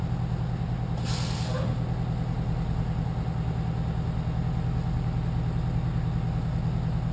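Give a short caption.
Fire truck's diesel engine idling steadily.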